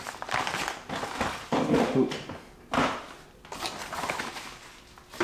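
Clear plastic zip-lock bag crinkling and rustling in irregular bursts as it is handled and pulled open, with one sharp crackle about three seconds in.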